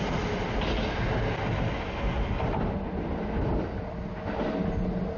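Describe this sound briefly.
Kintetsu 21000 series Urban Liner Plus electric limited express pulling out of the station past the listener.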